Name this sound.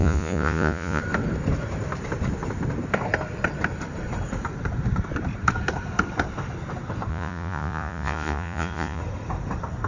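steam train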